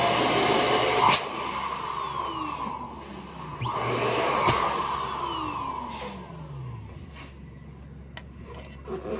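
Electric balloon pump blowing up a balloon in two runs, at the start and again about three and a half seconds in; each run stops with a click and the motor whirs down in falling pitch.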